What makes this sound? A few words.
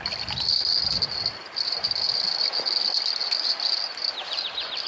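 insect trill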